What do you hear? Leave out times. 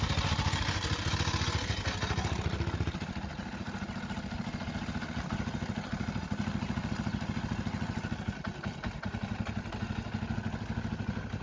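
Small outboard boat motor running, used to drive a water pump.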